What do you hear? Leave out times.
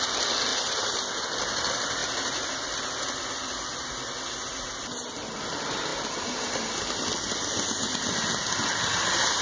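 HO scale model train running along the track: a steady, noisy whir of the locomotive's motor and wheels on the rails.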